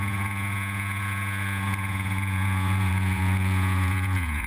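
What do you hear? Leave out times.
MX2 model airplane's engine and propeller heard from the onboard camera.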